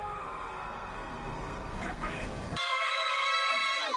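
A man's voice dragging out a long, held 'meeee' over film street noise, as in the captioned 'HIT MEEEEEE'. A little under three seconds in it cuts off abruptly to a bright, clean, heavily processed voice-like sound with several pitches sliding up and down.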